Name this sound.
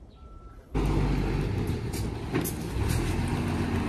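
bus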